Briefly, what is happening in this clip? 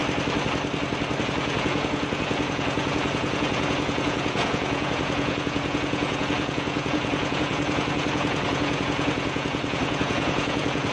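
Mobile circular sawmill running, its engine and large spinning blade steady throughout.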